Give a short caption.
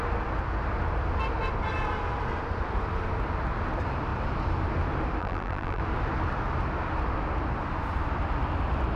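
Steady jet engine noise from a four-engined Boeing 747 rolling out on the runway just after touchdown, a continuous rumble with engine tones slowly shifting in pitch.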